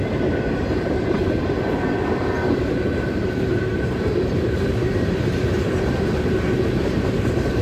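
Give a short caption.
Freight cars of a Norfolk Southern train rolling steadily past through a road grade crossing, their wheels clacking over the rail joints, with a steady high tone sounding over the rumble.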